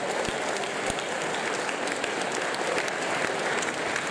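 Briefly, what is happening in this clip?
Large audience applauding steadily in a hall, a dense clatter of many hands clapping.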